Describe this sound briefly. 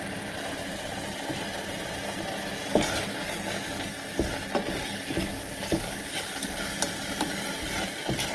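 Eggs and feta sizzling in oil in a stainless steel pot, a steady hiss, while a wooden spoon stirs them.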